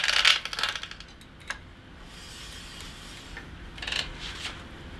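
A new bicycle chain being handled and worked: its links rattle and rub in a quick run of fine clicks at the start, with another short rattle about four seconds in.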